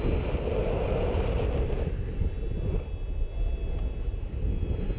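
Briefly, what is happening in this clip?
Wind rushing over the camera microphone of a paraglider in flight.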